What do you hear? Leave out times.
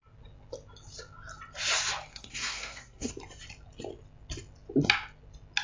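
Close-up eating sounds: wet chewing and mouth clicks.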